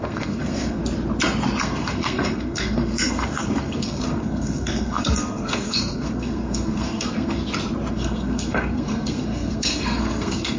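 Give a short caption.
Chewing and slurping of jjajangmyeon (black bean noodles), many small wet mouth clicks.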